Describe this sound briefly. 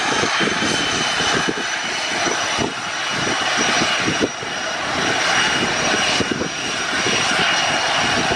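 Boeing 737-800 jet engines running with a steady high whine over a loud rushing noise.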